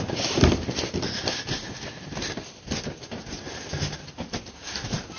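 Footsteps walking across a room, faint soft steps about one every half to one second.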